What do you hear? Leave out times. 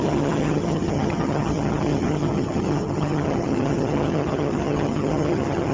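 Steady rush of wind buffeting the microphone of a phone carried on a moving motorcycle, with a faint steady hum from the bike underneath.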